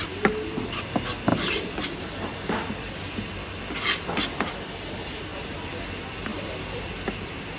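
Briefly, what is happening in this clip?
Steady fish-market background hiss and hum.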